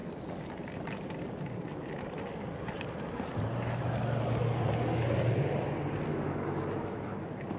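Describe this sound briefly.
An SUV driving past.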